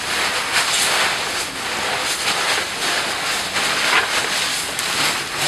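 Disposable isolation gown rustling and crinkling as it is rolled up and stuffed into a biohazard waste bin, a run of soft, irregular rustles.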